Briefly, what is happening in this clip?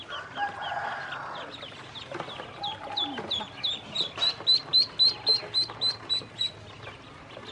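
Ducklings peeping.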